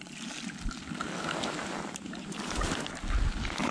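Wind buffeting the microphone, with scattered light clicks and rustles. The low wind rumble comes in about three seconds in and grows louder near the end.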